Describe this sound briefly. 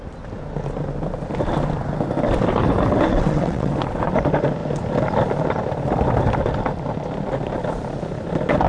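Pantheon Trip drop-through longboard's wheels rolling over asphalt and brick block paving: a steady rumble broken by clicks and a few sharper knocks as the wheels cross the joints and bumps.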